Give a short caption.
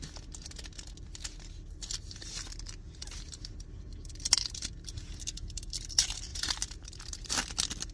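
A foil Pokémon card booster pack being torn open and crinkled by hand.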